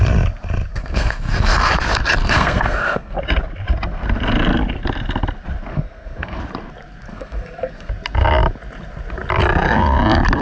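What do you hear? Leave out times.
Muffled underwater noise picked up through a camera housing: irregular rushing and rumbling bursts of water moving around the camera.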